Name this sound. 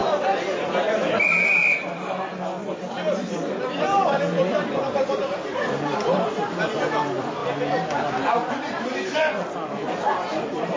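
referee whistle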